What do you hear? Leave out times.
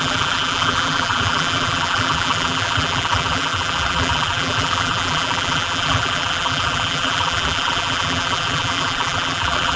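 A 2010 IC CE200 school bus's MaxxForce 7 V8 turbo-diesel engine idling steadily at high idle, with no revving.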